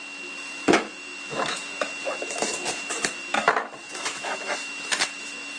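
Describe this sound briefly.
Handling noise of a sealed hockey card box being opened: the black metal tin's lid lifted, a knife slitting the seal along the inner box and the box worked out by hand. It comes as irregular scraping and rustling with scattered sharp clicks and knocks against the tabletop.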